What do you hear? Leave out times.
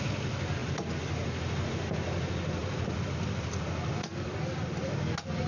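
Heavy butcher's cleaver chopping through a lamb's head on a chopping block.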